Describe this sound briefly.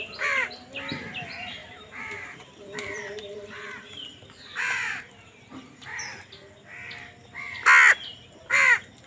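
A flock of house crows cawing, many short harsh calls overlapping from several birds.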